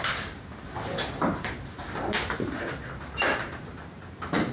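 About seven scattered knocks and clicks from hands handling the fan and housing of a Daikin VRV ceiling cassette indoor unit, opened up for service.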